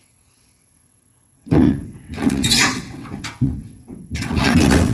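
Metal clanking and scraping in several loud bursts, starting a little under two seconds in, from a stripped demolition-derby car body being jacked up and worked onto a stand.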